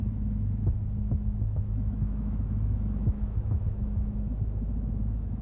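A low steady hum with soft thumps about every two seconds.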